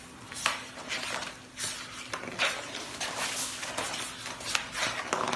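Pages of a wallpaper sample book being turned by hand: the stiff sample sheets rustle and flap, with a page turn about once a second.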